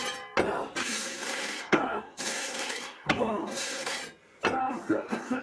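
Metal tools knocking and scraping against a wall being broken through: sharp clinking strikes about every second, with rough scraping between them.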